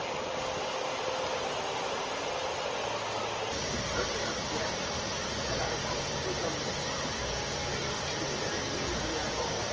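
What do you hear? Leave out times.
Outdoor ambience: a steady rush of water falling over a cascade into a pond, with indistinct voices of people around.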